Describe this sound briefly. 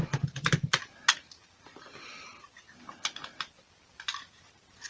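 Parts of a die-cast Transformers Predacon figure clicking and tapping as it is handled and transformed by hand. The clicks are irregular.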